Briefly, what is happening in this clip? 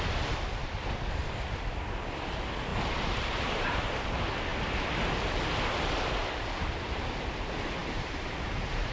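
Strong wind blowing over the microphone.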